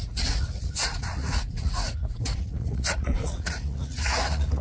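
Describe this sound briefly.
Footsteps crunching on patchy snow and rocky ground, a rapid, irregular run of short crunches, over a low wind rumble on the microphone.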